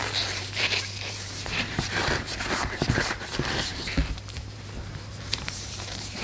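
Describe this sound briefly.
Hands working a sugar ring in a tray of cornstarch: fingers dig, press and rub through the powder with an irregular soft crunching and rustling, as the sugar is pulled and folded into strands for dragon's beard candy.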